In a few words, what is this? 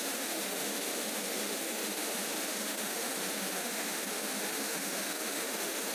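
stream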